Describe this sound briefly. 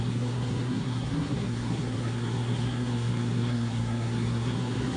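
1984 AMC Eagle's engine idling steadily on a freshly rebuilt Motorcraft 2150 two-barrel carburetor, running a lot better though still in need of fine tuning, in the owner's judgment.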